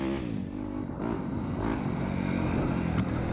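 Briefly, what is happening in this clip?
Dirt bike engine revving hard and easing off again and again.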